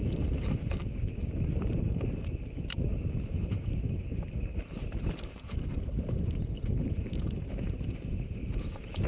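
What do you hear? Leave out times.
Rumbling wind buffeting on a helmet-mounted GoPro HD Hero's microphone, mixed with the rattle and knocks of a mountain bike riding fast down a rough dirt forest trail.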